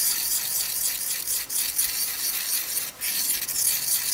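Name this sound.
stir stick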